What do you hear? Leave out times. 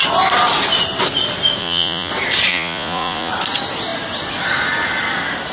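Outdoor background noise with a steady high whine and faint bird chirps, broken by a few light clicks and taps as a bowl and other items are set down on a dried areca nut leaf sheath.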